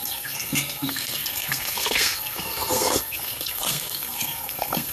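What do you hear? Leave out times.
A man eating: short slurps and mouth sounds as he sips broth from a metal bowl, in a handful of brief, scattered bursts.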